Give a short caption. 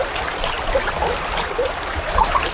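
A small river flowing and trickling in a steady, faint wash.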